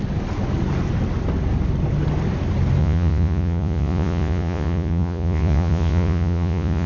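Boat engine running at a steady low hum, with wind on the microphone and the wash of water.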